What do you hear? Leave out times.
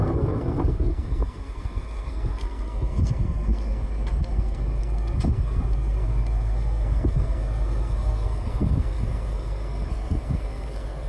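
1940 Ford pickup's 221 cubic inch flathead V8 idling steadily, a low, even rumble, with scattered light clicks.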